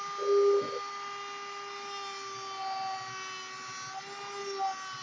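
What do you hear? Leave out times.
Dremel rotary tool running through its flexible-shaft handpiece with a steady high whine, cutting a thin wooden dowel.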